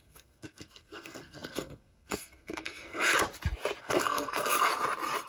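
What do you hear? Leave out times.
Clear plastic packaging crinkling and rustling as a die set is opened and its translucent inner sleeve pulled out.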